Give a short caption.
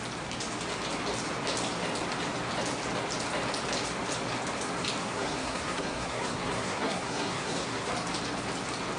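Steady rain falling, with many small drop ticks through it.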